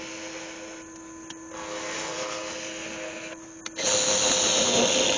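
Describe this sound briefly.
Wood lathe turning a small piece of yew while a turning tool cuts it: a steady motor hum under the hiss of the cutting.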